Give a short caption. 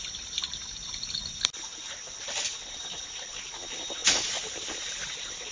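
A few sharp cracks and snaps from people moving through jungle undergrowth.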